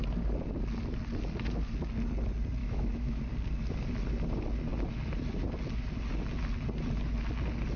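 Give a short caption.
Steady, loud wind buffeting on a moving camera's microphone, with a constant rushing noise underneath.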